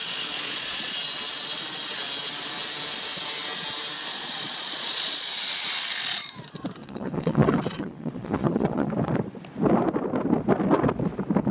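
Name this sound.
circular saw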